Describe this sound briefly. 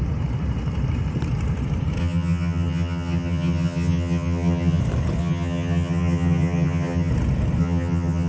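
The Wright R-2600 twin-row radial engines of a B-25 Mitchell bomber running on the ground.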